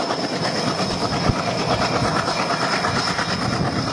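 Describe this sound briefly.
Train running along the line, its wheels clattering over the rail joints under a steady rush of running noise.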